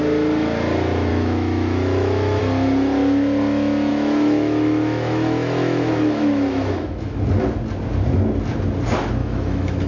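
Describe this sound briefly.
Ford 351 Cleveland V8 with an XE274H cam and a 750 Holley carburettor running on an engine dyno.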